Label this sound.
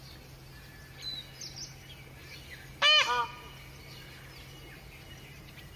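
peafowl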